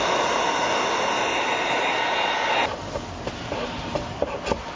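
Electric heat gun running, a steady blowing hiss with a fan-motor whine, heating vinyl chrome-delete film to smooth out its wrinkles. It cuts off about three seconds in, leaving a few faint taps.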